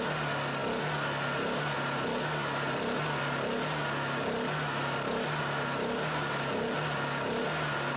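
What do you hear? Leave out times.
Honda EU2000i inverter generator running on propane.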